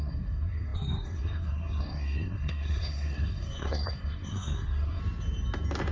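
Wind chimes ringing softly at scattered pitches, with a brief cluster of strikes about five and a half seconds in, over a steady low hum.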